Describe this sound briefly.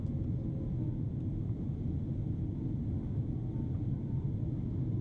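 Steady low roar of engine and airflow noise inside the cabin of a Boeing 777-300ER in flight.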